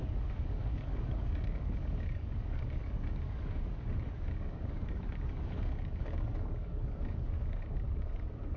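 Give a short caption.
Car driving over cobblestone paving.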